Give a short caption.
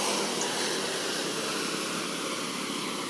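Distant engine noise.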